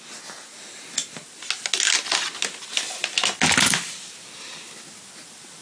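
Handling noise of a USB cable and a smartphone being moved about by hand: a cluster of small clicks, taps and rustles between about one and four seconds in, then quiet.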